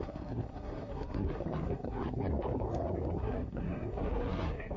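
Strong gusty wind buffeting the microphone: a heavy, unpitched roar that swells and eases from gust to gust.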